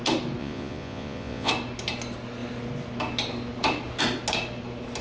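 Half-inch open-end wrench clicking against the carburetor mounting nuts as it is turned and refitted in a cramped space: about half a dozen sharp metal clicks, irregularly spaced and closer together near the end.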